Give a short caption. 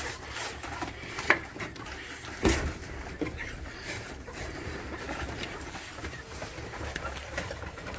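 Pigeons cooing steadily.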